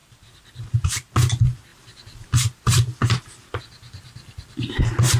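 An eraser rubbing quickly back and forth over sketchbook paper, erasing the pencil underdrawing from beneath dried ink lines, in several short bursts of strokes.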